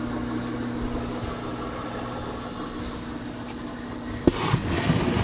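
Motor-driven rotating drum screen for worm castings running with a steady hum. About four and a half seconds in there is a sharp knock, followed by scraping and rustling as compost is pushed along the wooden feed bed into the screener.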